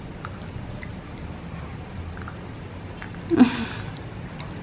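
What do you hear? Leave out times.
A Shih Tzu licking and gnawing an ice cube held in a hand: faint wet licks and small crunching clicks.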